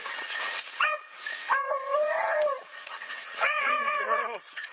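Pack of beagles baying while running a rabbit: short yips about a second in, then two long, wavering bawls.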